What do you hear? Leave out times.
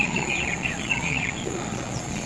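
Outdoor field ambience with small birds chirping in short, arched notes.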